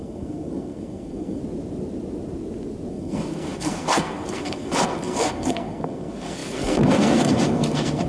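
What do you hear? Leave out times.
A low rumbling drone that slowly fades.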